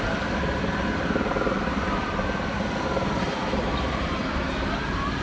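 Emergency-vehicle sirens wailing, their pitch rising and falling slowly and overlapping, over a steady low rumble of engines.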